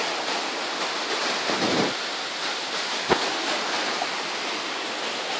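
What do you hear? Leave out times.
Water of a tiered limestone waterfall rushing over its ledges in a steady roar of noise.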